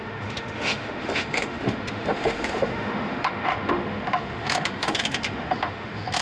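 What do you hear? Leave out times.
A socket ratchet clicking in quick runs, with metal clinks, as the oil-pan drain plug is threaded back in and tightened.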